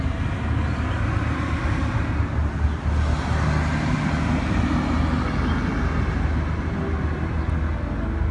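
Outdoor road traffic: a steady low rumble with a passing vehicle that swells up in the middle and fades again.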